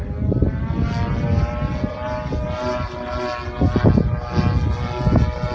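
Desert Aircraft DA-60 single-cylinder two-stroke gas engine of a large-scale RC aerobatic plane, spinning a 24x8 wooden prop in flight. Its note rises over the first second and then holds steady, with wind buffeting the microphone.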